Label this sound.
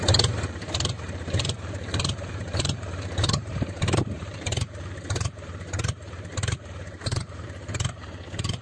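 tractor engine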